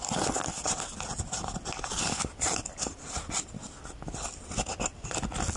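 Plastic binder envelopes and paper banknotes being handled, giving irregular crinkles and rustles as pages are turned and cash is slipped into the pockets.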